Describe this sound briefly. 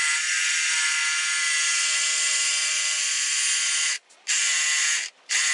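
DeWalt cordless jigsaw running steadily as it cuts through half-inch cabinet board.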